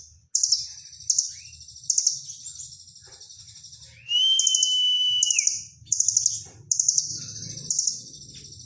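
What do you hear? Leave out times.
Caged blue nuthatch singing: quick, very high chattering trills in many short bursts.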